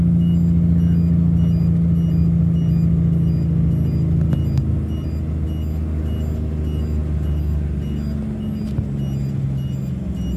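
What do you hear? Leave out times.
Log truck's diesel engine running steadily under way, heard from inside the cab as a low drone.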